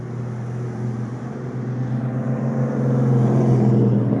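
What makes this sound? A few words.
siren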